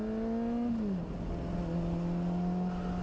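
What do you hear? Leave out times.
2007 Honda CBR600RR's inline-four engine under way: it revs up through a gear.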